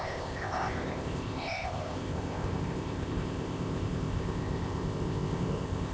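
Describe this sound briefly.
Steady, loud low rumble of wind and road noise on a moving phone microphone riding alongside a bicycle.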